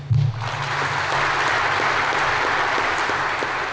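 A short low thump just after the start, then an audience applauding: many hands clapping in a steady patter that begins to die away near the end.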